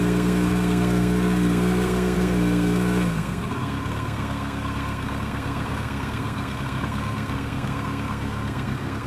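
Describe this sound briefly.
Kawasaki Z1000R2's air-cooled inline-four engine idling hot.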